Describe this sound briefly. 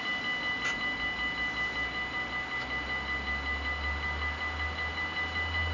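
Level-crossing warning bells ringing steadily while a Stadler GTW diesel railcar approaches.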